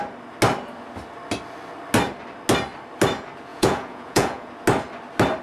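Hammer driving a wooden wedge into the top of an axe handle to lock the head tight on it. About nine sharp, evenly spaced blows, roughly two a second, with a couple of lighter taps between the second and third.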